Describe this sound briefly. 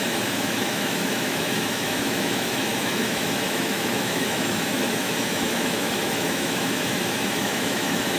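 Dyson Supersonic hair dryer running steadily, its nozzle set in the mouth of a wet leather boot and blowing a constant rush of air.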